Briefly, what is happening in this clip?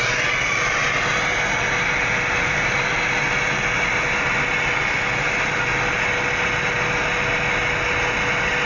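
Handheld gas brazing torch on a yellow gas cylinder burning with a steady hiss as it heats copper pipe on an air-conditioner condenser coil. A faint steady hum sits underneath.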